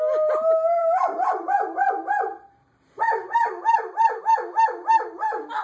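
A German Shepherd howling along with a fire engine siren recording played from a computer. It starts as a long held note, then after a short break turns into a fast repeating rise and fall of about four cycles a second.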